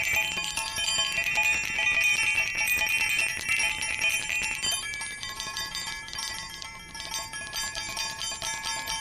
bonifazius, bürknerstr. - Qi-Gong-Kugeln
17.12.2008 20:15, kleine chinesische qi gong klangkugeln / little chinsese qi gong balls